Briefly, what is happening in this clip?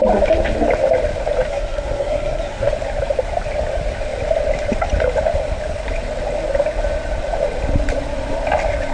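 Underwater pool sound heard through a camera housing: a steady hum.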